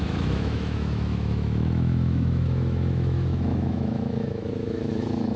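A motor vehicle's engine running loud and close, its pitch rising about two seconds in as it speeds up, then holding steady.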